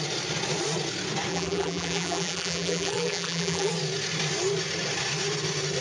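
Racing car engines at high revs, the pitch swooping up and down in short rises and falls about once or twice a second.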